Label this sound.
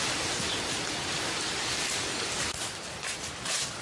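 footsteps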